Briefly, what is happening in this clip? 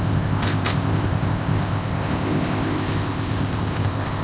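Steady low rumble of a car driving through city traffic, heard from inside the moving car.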